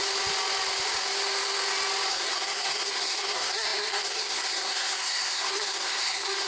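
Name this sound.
chainsaw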